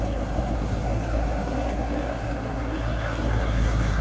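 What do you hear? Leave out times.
Bobcat S160 skid-steer loader's diesel engine running steadily as it drives.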